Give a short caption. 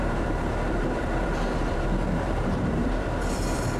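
Tatra T6A5 tram heard from inside while running between stops: a steady rumble of wheels on rails, with an electric motor whine that slowly rises and falls as the tram speeds up and slows.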